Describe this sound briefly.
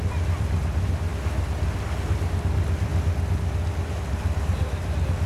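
Wind buffeting the microphone: a steady, fluttering low rumble that covers everything else, with a faint steady hum underneath.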